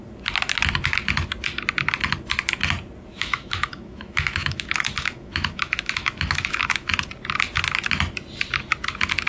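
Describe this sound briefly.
Typing at stock on an Akko PC75B mechanical keyboard: factory-lubed Akko Wine Red switches on a 1.5 mm polycarbonate plate, capped with thick JDA-profile dye-sub PBT keycaps.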